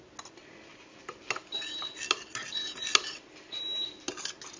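Metal spoon stirring milk and yogurt in a ceramic dish, clinking and scraping against it. A coffee maker beeps three times, about once a second, in the middle.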